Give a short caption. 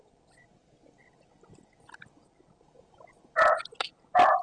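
A dog barking.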